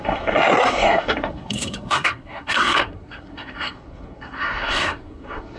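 Small items handled on a metal camp table: a plastic bag crinkles briefly, then come sharp clicks and knocks as things are picked up and set down.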